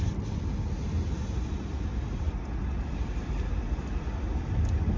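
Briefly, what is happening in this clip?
Car road noise while driving.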